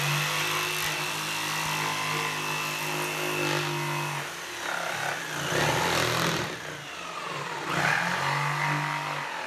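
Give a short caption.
Ryobi corded jigsaw cutting through plywood, the motor running loudly with its pitch rising and falling as the blade works.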